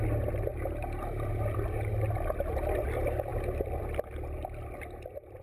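Muffled underwater rush and bubbling of churned water heard through a camera held below the surface, over a steady low rumble. It fades away near the end and then stops.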